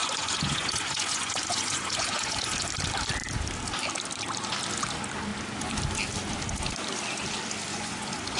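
Water trickling and dribbling out of the punched holes of a plastic-bottle fish trap held up out of the pond, thinning out about halfway through as the bottle drains.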